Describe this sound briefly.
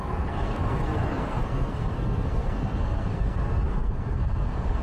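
Steady road noise of a car driving on a wet road, heard from inside: a continuous low rumble with tyre hiss.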